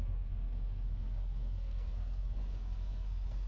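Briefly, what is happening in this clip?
Steady low rumble of a Peugeot 406 saloon driving on a wet road, heard from inside the cabin, with an even hiss of heavy rain on the car and its tyres on the water.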